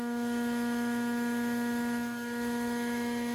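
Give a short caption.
Delta 24-inch planer running with a steady whine.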